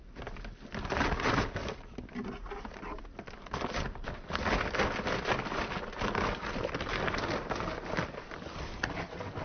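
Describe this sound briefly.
Irregular rustling and crinkling with scattered small knocks, close to the microphone.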